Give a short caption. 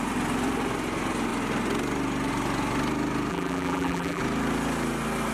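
Small mini-tractor engine running steadily under load as the tractor drives through shallow floodwater, its wheels churning and splashing muddy water.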